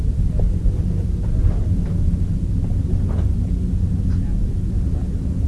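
A low, steady outdoor rumble, with no clear single event standing out.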